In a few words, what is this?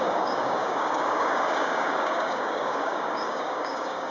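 steam train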